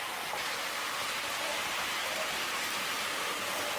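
Jouef HO-scale TGV Duplex model train running past on its track: a steady rolling noise of wheels on rail with a bit of groaning from the transmission on its two powered axles. A short click about half a second in.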